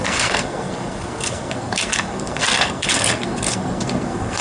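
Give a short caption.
Irregular short clicks and knocks as a Labrador puppy noses and mouths a hard bone-shaped dog biscuit on brick paving, the biscuit clacking and scraping against the bricks.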